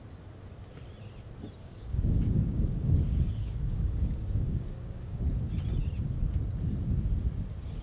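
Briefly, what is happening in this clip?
Outdoor golf-course ambience with faint, scattered bird chirps and a faint, steady high insect drone.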